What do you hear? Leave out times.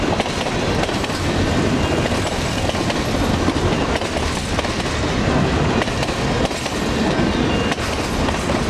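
Long mixed freight train rolling past at close range: a steady, loud rumble and clatter of steel wheels on the rails as car after car goes by.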